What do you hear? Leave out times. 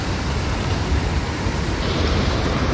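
Steady rush of water pouring over a canal spillway.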